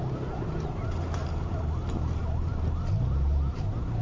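Emergency vehicle sirens yelping, more than one overlapping, each rising and falling a few times a second, over a steady low rumble.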